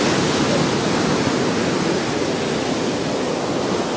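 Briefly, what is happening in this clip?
Ocean surf washing continuously, with wind buffeting the microphone.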